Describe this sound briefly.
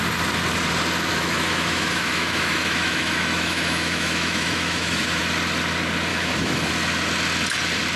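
Deutz-Fahr tractor engine running steadily under load while pulling a McHale F5500 round baler through straw, growing louder as it approaches.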